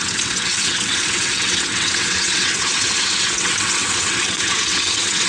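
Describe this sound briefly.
Longanisa sausages sizzling in hot oil in a frying pan, turned now and then with tongs.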